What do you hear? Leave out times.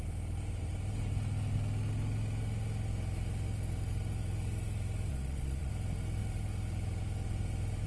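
Touring motorcycle's engine running steadily at low road speed, heard from the rider's seat.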